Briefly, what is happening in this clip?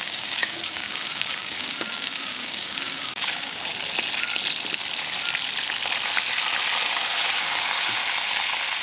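Pieces of climbing perch fish sizzling loudly as they fry in oil in a karahi, with a metal spatula scraping and clicking against the pan as they are turned.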